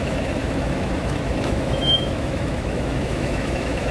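Steady low rumble of vehicle engines running, with a short high beep about one and a half seconds in.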